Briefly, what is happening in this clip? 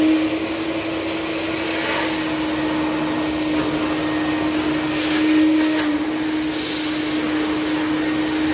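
Drum-type wet-and-dry vacuum cleaner switched on.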